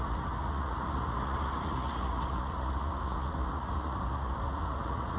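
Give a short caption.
Steady rolling noise of a bicycle ride on wet pavement: tyres hissing on the wet surface and wind rumbling on the microphone, with a few faint clicks.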